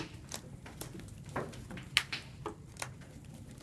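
Yu-Gi-Oh trading cards being handled and put down on playmats: irregular light clicks and taps, roughly two a second.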